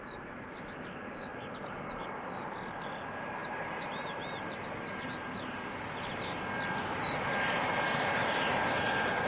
Airplain landing
The recording was made on 30. 05. 2022. in Budapest, Liszt Ferenc International Airport. Not the best quality but usable.